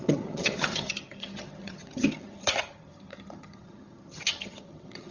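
Small cosmetic packages being handled and sorted: a run of small clicks and rustles, busiest in the first couple of seconds, then quieter with a few more rustles near the end.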